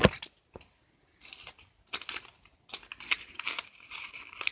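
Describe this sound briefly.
Paper DVD sleeve being torn and crumpled by hand in irregular rips and rustles.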